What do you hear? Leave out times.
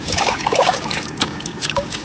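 Water splashing and sloshing in a plastic tub as a hand rubs and rinses stinging catfish.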